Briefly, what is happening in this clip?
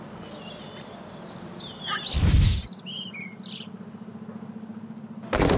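Birds chirping over steady outdoor background noise with a low hum.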